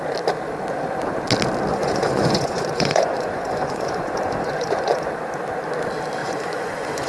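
Steady muffled rush of wind and tyre noise from a road bicycle riding in a racing pack, with a few sharp clicks and knocks, the loudest about three seconds in.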